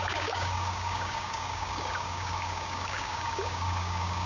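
A brief burst of water splashing in the first half-second, then a few faint scattered splashes or ticks, over a steady low hum.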